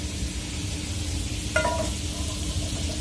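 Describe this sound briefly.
Hot sautéed vegetables tipped from a frying pan into a pot of simmering broth, with a steady sizzling hiss over a low stove rumble.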